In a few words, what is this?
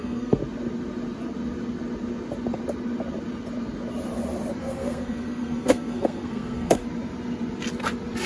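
pellet smoker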